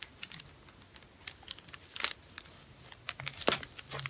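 Wax crayon being scribbled on a lined notebook page: faint, scattered scratchy strokes and light taps.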